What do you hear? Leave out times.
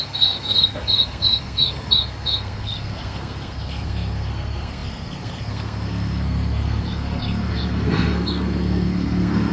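Ducklings peeping.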